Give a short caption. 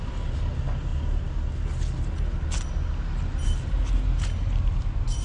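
A removed serpentine belt tensioner being handled and its pulley spun by hand, checked for bearing noise; it turns without an obvious fault.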